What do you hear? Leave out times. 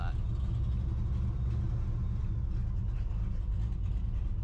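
The cammed, Procharger-supercharged 5.4 2V V8 of a 1999 Mustang GT running at low speed, heard from inside the cabin: a steady low rumble with a couple of brief swells of throttle.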